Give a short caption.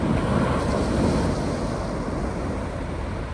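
North Sea surf breaking and washing up the beach, four waves in turn swelling up and fading away.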